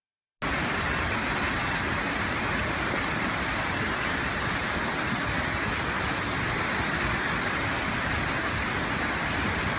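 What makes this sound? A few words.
rushing water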